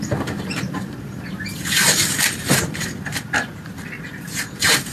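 Light handling noises from an oak table-leg frame being touched and moved on a workbench: scattered small clicks and brief rubbing of hands on wood.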